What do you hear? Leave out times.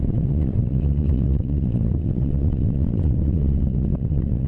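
Loud, steady low rush of airflow buffeting the hang glider's keel-mounted camera microphone in flight.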